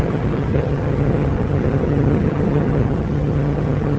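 Fagradalsfjall volcano erupting: a steady low rumbling roar from the active crater, with no distinct bangs.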